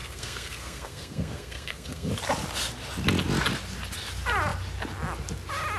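Newborn French Bulldog puppies squeaking, a few short high cries in the second half, amid snuffling and handling noises.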